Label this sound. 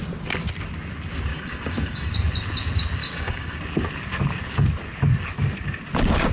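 ambience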